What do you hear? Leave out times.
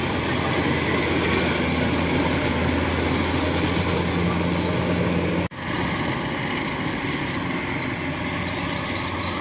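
Kubota rice combine harvester running steadily as it cuts standing rice.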